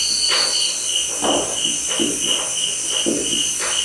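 Marker pen squeaking and scratching on a whiteboard in short, irregular strokes, over a steady high chirping that repeats evenly several times a second.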